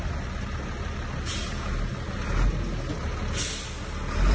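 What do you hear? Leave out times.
Heavy diesel earthmoving machinery at work: a bulldozer's engine rumbling under load with uneven low thumps, and several short sharp hisses scattered through it.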